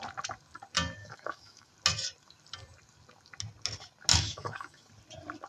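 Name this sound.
skimmer and wok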